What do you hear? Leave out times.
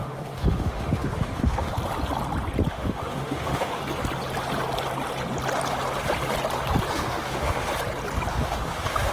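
Small waves lapping and splashing against shoreline rocks, a steady wash of water.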